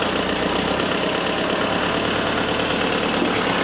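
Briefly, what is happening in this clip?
Kubota tractor's diesel engine idling steadily.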